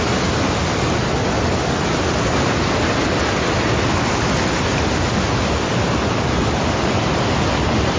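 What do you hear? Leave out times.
Shallow mountain-river rapids rushing over rock slabs close to the microphone: a steady, dense rush of water.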